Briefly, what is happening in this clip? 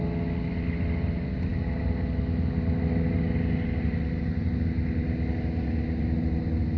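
Blade 230S electric RC helicopter, with a carbon-fibre frame and metal rotor head, running on the ground: a steady multi-pitched whine from its brushless motor, gears and spinning rotor.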